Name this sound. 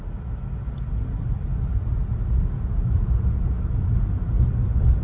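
car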